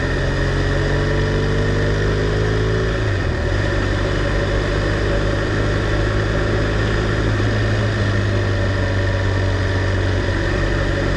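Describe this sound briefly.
BMW R1200R LC's liquid-cooled boxer twin running under way, its pitch rising and falling with throttle and gear changes.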